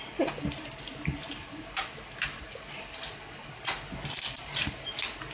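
Nickelodeon mac-and-cheese slime, a glossy slime with small beads in it, being squished and kneaded by hand for ASMR. It gives irregular sharp clicks and pops, bunched together around four seconds in.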